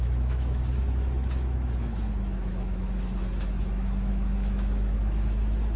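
Cummins diesel engine of an Alexander Dennis Enviro 500 MMC double-decker bus running under way, heard from inside the bus. The engine note steps down in pitch about two seconds in, with a few faint rattles over the steady drone.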